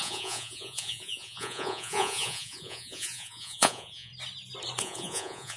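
Young chicks peeping steadily in many short, high, falling calls. A single sharp knock sounds a little under four seconds in.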